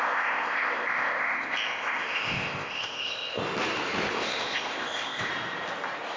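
Table tennis rally: sharp clicks of the ball off bats and table, over the steady din of a busy sports hall with other tables in play and voices in the background.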